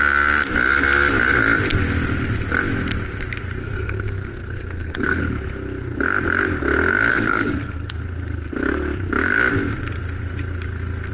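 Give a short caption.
ATV engine running while riding a rough trail.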